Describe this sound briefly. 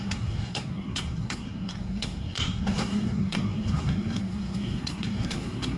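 A machete chopping the roots off a banana corm.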